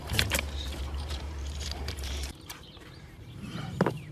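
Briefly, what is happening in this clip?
Handling noises.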